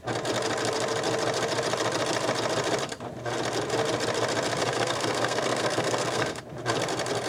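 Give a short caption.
Pfaff electric sewing machine stitching a binding strip along the edge of a quilt.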